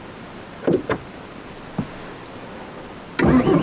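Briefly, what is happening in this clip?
A few sharp clicks.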